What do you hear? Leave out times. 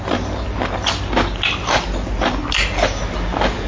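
Close-miked eating sounds of rice with mutton liver curry eaten by hand: chewing and biting, with many short, irregular sharp clicks and smacks throughout over a steady low hum.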